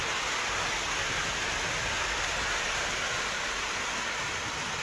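Typhoon wind driving heavy rain, a steady loud rush of noise that does not let up.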